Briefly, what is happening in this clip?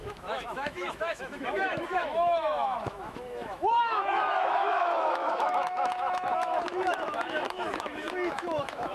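Men shouting on a football pitch, several voices overlapping with unclear words.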